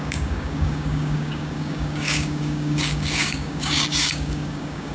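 Coiled spring of a car sunshade roller being worked by hand, giving several short rasping scrapes in the middle stretch, with a sharp click just after the start and another at the end.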